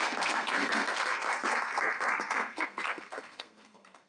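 Audience applauding, the clapping thinning out to a few last claps and stopping near the end.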